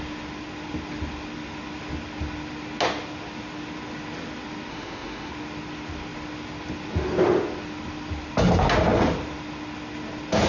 Young Rui Zhen 舊永瑞珍 - Kneading the dough
Baker kneading the dough. 師傅包揉麵團